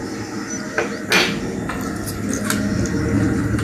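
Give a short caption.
A few small clicks and clinks from handling a spring-type fluorescent tube holder, its metal coil spring and the wires being threaded through it.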